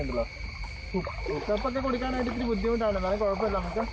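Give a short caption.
A man talking, with wavering intonation and short pauses, while a steady high-pitched drone runs unbroken underneath.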